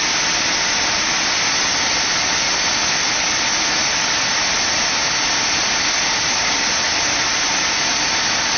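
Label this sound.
jet engine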